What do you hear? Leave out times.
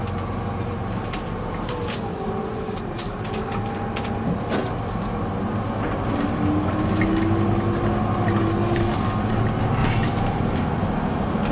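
Solaris Urbino 12 city bus running, heard from inside.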